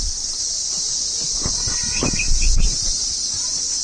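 Crickets chirring steadily and high-pitched throughout, with a few rustles and thumps of a bottle gourd vine being handled as a gourd is picked, the loudest thump about three seconds in.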